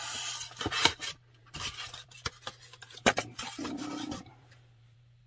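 Cardboard sliding and scraping against cardboard as a flat packing insert is pulled out of an air fryer's box, with a few sharp knocks and scuffs of handling.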